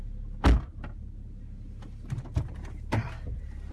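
A loud thump about a second in, then three lighter knocks, over the steady low rumble inside a car.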